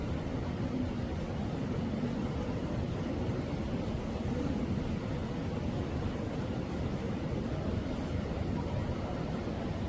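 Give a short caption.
Steady low background rumble and hiss with no distinct events.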